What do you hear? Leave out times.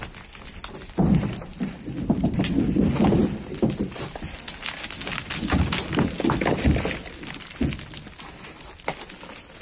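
Scattered thuds and scrapes of a long pole prying at a loose soil cliff face.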